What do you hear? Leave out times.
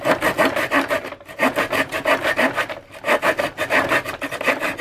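A multi-tool's small folding saw blade, on a SOG Paratool, cutting into wood.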